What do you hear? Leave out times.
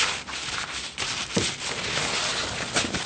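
Paper towel rustling and crinkling as hands pat a pork tenderloin dry.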